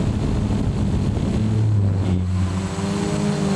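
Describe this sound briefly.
Camera drone's electric motors and propellers whirring, their pitch wavering up and down as the craft manoeuvres.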